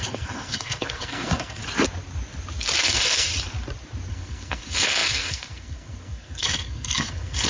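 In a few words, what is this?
digging bar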